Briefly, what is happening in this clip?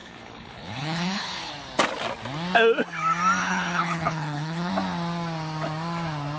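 Model airplane engine starting.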